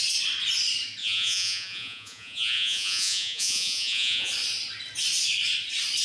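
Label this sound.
budgie chick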